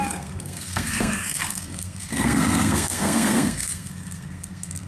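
Plastic wrapping rustling and crinkling as a flat-screen TV in its plastic bag is slid up out of its cardboard box, with a louder stretch about halfway through.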